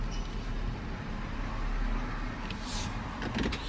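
Car engine and road noise heard from inside the cabin, a steady low rumble as the car rolls slowly forward.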